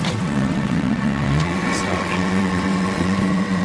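Boat's outboard motor idling steadily, its pitch shifting slightly about one and a half seconds in, with a few faint ticks.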